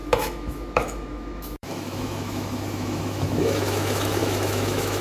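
Two knife strokes through green pepper onto a wooden cutting board, then chickpeas and vegetables simmering in a steaming pan, a steady hiss and bubbling over a constant low hum.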